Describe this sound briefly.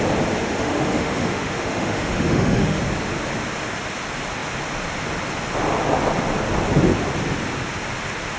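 Thunder rumbling during a rainstorm over a steady hiss of rain.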